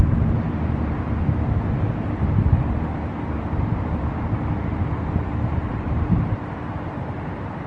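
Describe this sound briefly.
Road traffic with a steady low engine hum.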